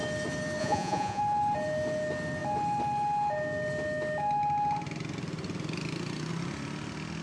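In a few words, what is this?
level crossing alarm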